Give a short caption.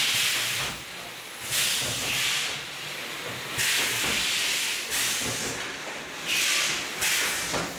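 Conveyor cup-sealing machine cycling.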